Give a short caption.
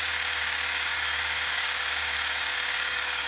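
Panasonic shaver cleaning station running its cleaning cycle after repair: a steady electric hum and buzz from its pump.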